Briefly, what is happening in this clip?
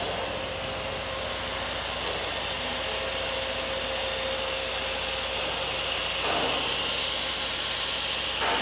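Machinery of an HDPE pipe extrusion line running: a steady mechanical noise with a constant high whine, and a few faint knocks now and then.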